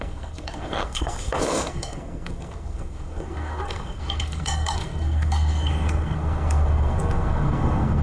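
Chopsticks and a metal spoon clinking and scraping against a bowl as noodles are stirred and lifted: a string of light clicks, with one louder, rougher sound about one and a half seconds in.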